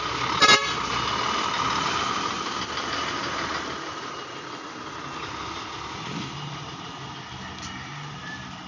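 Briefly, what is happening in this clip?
Isuzu heavy truck's diesel engine running at idle, a steady drone with a high whine.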